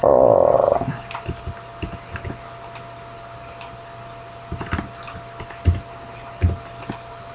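A man's short croaky "hmm", then scattered, irregular computer mouse and keyboard clicks over a faint steady electrical hum.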